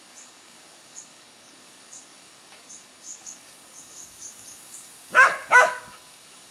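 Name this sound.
dog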